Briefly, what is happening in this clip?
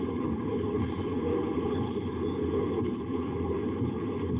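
Steady low rumble of tanks' engines and tracks driving past in a parade, heard on an old, noisy archival recording.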